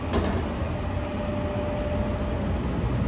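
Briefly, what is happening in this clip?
Sunrise Express sleeper train (a 285 series electric multiple unit) running, heard from inside the carriage: a steady low rumble with scattered clicks and a faint steady tone.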